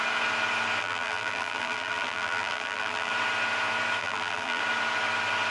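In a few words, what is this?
machinery hum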